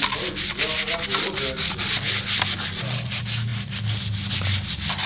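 Hand sanding with a sanding pad on the painted metal housing of an outboard motor's lower unit: a fast run of scraping back-and-forth strokes, taking the old paint down before a repaint.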